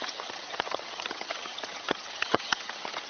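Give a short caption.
Steady rain, with a dense patter of individual drops ticking on an umbrella canopy.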